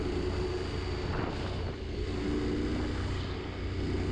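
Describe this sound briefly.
Adventure motorcycle's engine running at a steady cruise on a rough dirt road, its pitch wavering a little with the throttle, with wind rush and a few knocks from the tyres and suspension over the uneven surface.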